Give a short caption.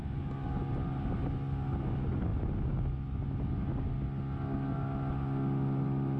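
Outboard motor running steadily at speed, pushing an inflatable boat through the water.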